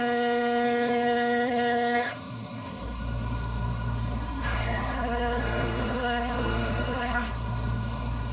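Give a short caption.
CNC mill spindle with an end mill facing a metal plate on a 45-degree toolpath.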